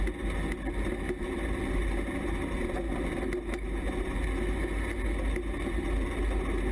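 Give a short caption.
Hobby stock race car's engine running steadily at low speed, heard from inside the car with a heavy low rumble.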